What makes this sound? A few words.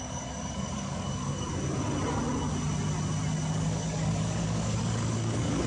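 vehicle engine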